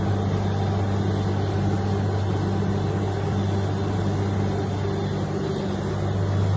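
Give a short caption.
Truck-mounted borewell drilling rig running hard, a steady low engine hum under the loud rush of air and water blowing out of the bore as it brings up a strong flow of groundwater.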